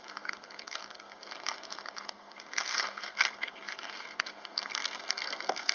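A clear plastic bag crinkling in irregular crackles as fingers handle the stone specimen sealed inside it, with a few louder crinkles scattered through.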